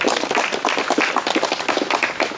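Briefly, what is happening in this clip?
A group of people applauding.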